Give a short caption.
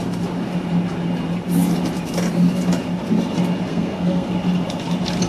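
Hailstones falling and striking hard surfaces: a steady hiss of the storm with many irregular sharp clicks and knocks of stones hitting. A steady low hum runs underneath.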